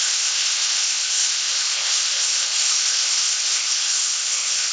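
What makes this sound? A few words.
angle grinder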